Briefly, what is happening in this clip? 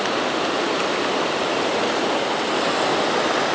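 Shallow ocean surf washing in over sand.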